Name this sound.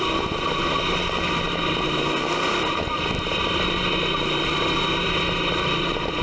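race car engine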